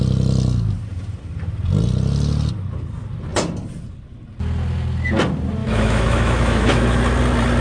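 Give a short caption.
Diesel engines of heavy earthmoving machinery running steadily.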